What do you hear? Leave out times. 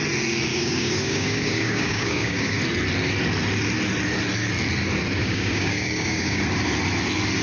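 Several race car engines running around the track at once, their pitch rising and falling slowly as they go round.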